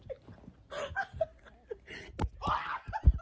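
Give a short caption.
Women laughing and squealing while play-fighting.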